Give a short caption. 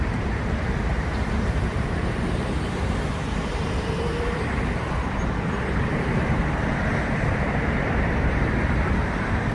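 Steady road traffic noise.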